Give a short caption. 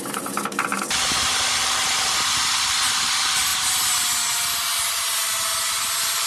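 Sandpaper rubbed by hand along a wooden tool handle, a faint scratching with a couple of light knocks.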